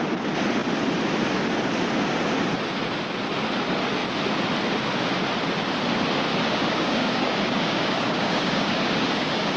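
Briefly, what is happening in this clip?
Whitewater of a river rapid rushing and churning over rocks: a steady, full noise of moving water with no let-up.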